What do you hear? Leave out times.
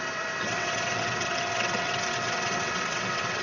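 RepStrap 3D printer's stepper motor driving the Z axis.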